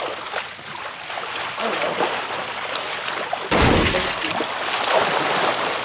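Swimming-pool water splashing and sloshing as players move through it during a game, with one loud, sudden splash about three and a half seconds in.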